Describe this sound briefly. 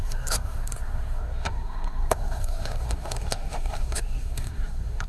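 Scattered light metallic clicks and taps as a T5 Torx screwdriver works the small screws out of a laptop's bottom cover, over a steady low hum.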